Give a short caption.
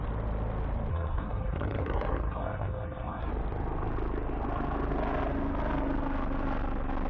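Steady wind and road noise from riding through city traffic, heavy in the low end.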